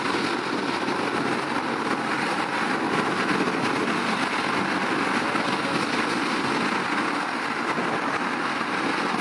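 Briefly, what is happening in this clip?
A Zubr-class military hovercraft's gas turbines, ducted propellers and lift fans running steadily. It is a loud, continuous, even rush of noise with no breaks.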